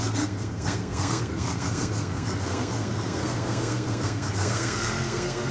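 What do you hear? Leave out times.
Monster truck engine running loudly with a deep, steady drone, its pitch rising and falling as it revs.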